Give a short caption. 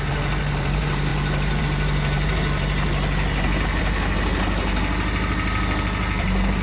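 Komatsu D20P bulldozer's diesel engine running steadily.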